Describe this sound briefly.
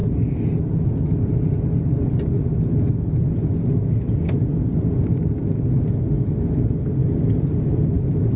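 Steady low cabin rumble of an Airbus A330-200 in flight, engine and airflow noise heard from a window seat over the wing, with a couple of faint clicks.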